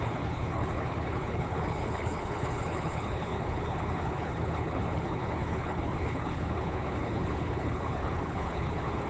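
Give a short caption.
JR Hokkaido 733 series electric train standing at a station platform, its equipment giving a steady low hum.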